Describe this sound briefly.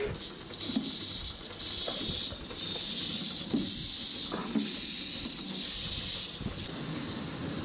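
Lely robotic milker attaching its teat cups: the milking vacuum hisses steadily under scattered clicks and knocks from the arm and cups.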